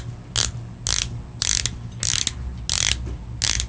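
Dive bezel with a ceramic insert on a Jaeger-LeCoultre Master Compressor Diving Chronograph GMT being turned by hand in short strokes. It gives about seven quick bursts of ratchet clicks, one every half second or so. The action is sharp and crisp.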